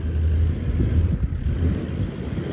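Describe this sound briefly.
V8 Toyota LandCruiser engine running as the vehicle crawls up a steep track in first gear, low range, with the rear lockers engaged. It makes a low engine note that swells and eases through the climb.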